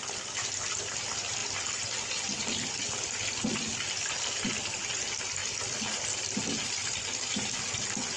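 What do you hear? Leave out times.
Fish steaks frying in hot oil in a pan.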